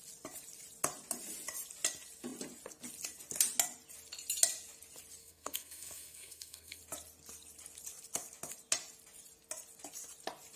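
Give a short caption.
Metal spoon stirring raw minced buffalo meat and blood for laab in a stainless steel bowl: irregular clinks and scrapes of the spoon against the bowl.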